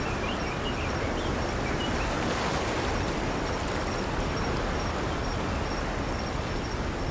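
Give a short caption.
Ocean surf.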